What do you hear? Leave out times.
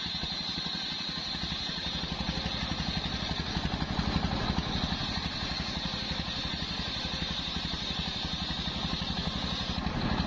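Homemade circular sawmill: a stationary diesel engine runs steadily and drives a large belt-driven circular blade through a sengon (albizia) log.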